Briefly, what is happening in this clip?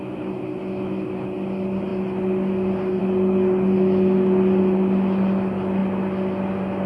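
A passing motorboat's engine.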